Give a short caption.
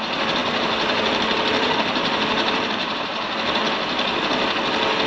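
Milling machine with a 30 mm end mill cutting metal: a steady machining noise over a hum of several steady tones.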